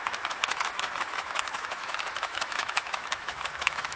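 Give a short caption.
Hazelnut brittle shaken out of a plastic packet: a dense run of small rattling clicks as the crumbs fall.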